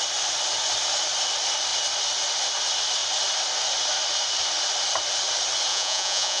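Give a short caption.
Sawmill band saw ripping a long wooden plank fed by hand.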